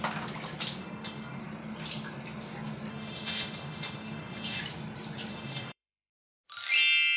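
Water poured from a dipper splashing over a wet husky puppy and dripping onto a tiled floor, with repeated splashes, stopping abruptly about five and a half seconds in. A second later a bright chime rings out and fades.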